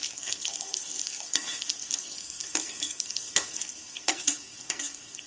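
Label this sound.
frying onions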